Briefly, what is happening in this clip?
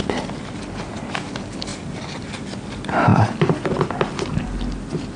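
Wooden snake cube puzzle blocks giving faint clicks and knocks as latex-gloved hands twist and fold them into a cube. Three short, soft vocal sounds, breathy or whispered, stand out.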